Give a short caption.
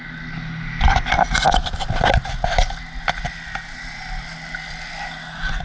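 Swimming heard through a GoPro underwater.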